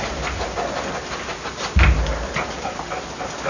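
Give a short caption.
Dogs panting, with scattered light clicks and taps and a couple of soft low thumps.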